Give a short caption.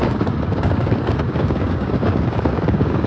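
Steady loud rumble of a freight train, mixed with wind on the microphone.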